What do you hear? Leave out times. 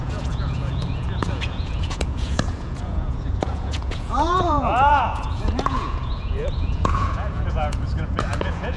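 Pickleball paddles hitting the hard plastic ball: a string of sharp, irregularly spaced pops from the rally and from games on neighbouring courts.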